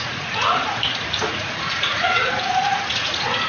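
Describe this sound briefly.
Chicken cutlets coated in fine vermicelli shallow-frying in hot oil: a steady sizzle scattered with crackling pops.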